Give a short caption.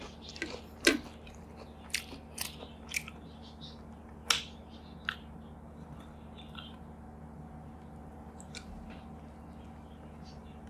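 Close-up eating sounds.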